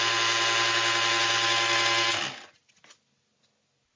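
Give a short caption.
Benchtop scroll saw running steadily with a hum and whine as it cuts the oak shims and handle end sticking out of a ball peen hammer head.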